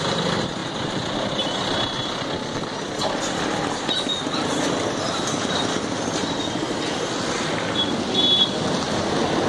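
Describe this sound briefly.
Steady street traffic noise, with motorcycles and other vehicles running along the road.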